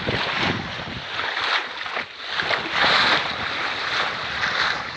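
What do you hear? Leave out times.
Racing sailboat's bow driving through the sea: water rushing along the hull and spray splashing, swelling and easing in surges.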